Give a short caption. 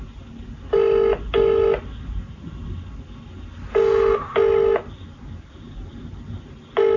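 British telephone ringback tone of an outgoing call that has not been answered.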